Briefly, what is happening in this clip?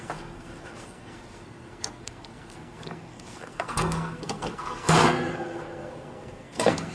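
A window screen being slid open in its frame: a series of scrapes, knocks and rattles.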